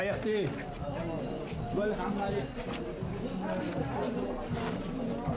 naplouse - traveling dans le souk
8 December 2011, 14:19